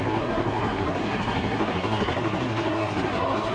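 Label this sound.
roller coaster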